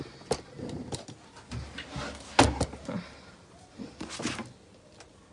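Shrink-wrapped paperback books being handled and shifted on a shelf: light clicks and short rustles, with one sharper knock about two and a half seconds in.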